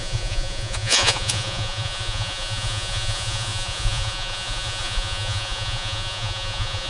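Low steady hum with faint hiss, broken about half a second in by one sharp mechanical click and two fainter clicks just after it.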